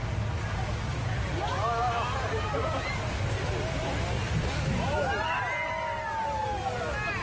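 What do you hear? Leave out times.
Staged flash flood: a large mass of water rushing down a street and splashing up beside a tram, over a steady low rumble.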